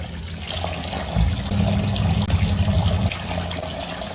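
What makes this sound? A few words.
water tap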